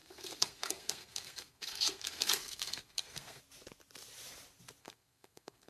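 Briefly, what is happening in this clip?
Protective plastic film being peeled off a clear polycarbonate sheet.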